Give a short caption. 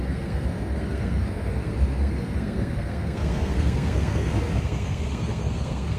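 Steady outdoor rushing noise with a deep rumble underneath and no distinct events.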